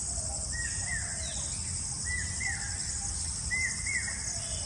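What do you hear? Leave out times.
Steady high-pitched shrilling of a chorus of crickets (jhingur).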